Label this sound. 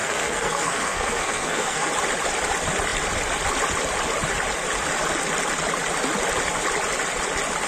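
stream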